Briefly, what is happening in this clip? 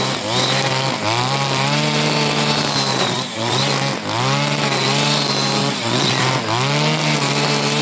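Backpack brush cutter engine running at high revs.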